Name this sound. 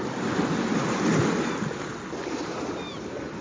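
waves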